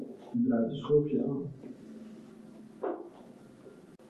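A voice speaking faintly for about a second, well below the narration level, then near quiet with one brief soft sound near the end.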